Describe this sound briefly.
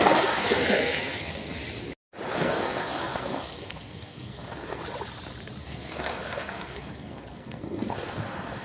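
Small sea waves washing in and out over a pebble beach.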